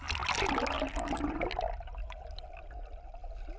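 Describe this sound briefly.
Underwater sound from a submerged camera: bubbling, gurgling water.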